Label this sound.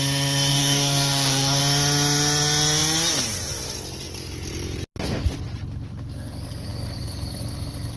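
chainsaw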